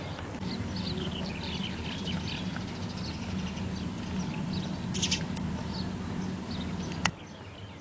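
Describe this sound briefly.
Small birds chirping over a low steady hum.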